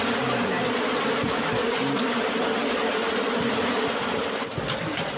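A dense mass of Asian hill honeybees (Apis cerana indica) buzzing loudly in an opened wall hive, many wing tones overlapping and wavering. A few short clicks come near the end.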